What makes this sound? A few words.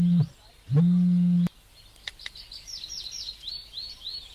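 phone vibration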